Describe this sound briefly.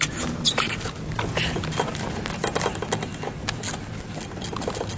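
Scattered light clicks and metallic taps of a wrench being fitted against the bolts of a Ford Focus MK1's rear brake caliper.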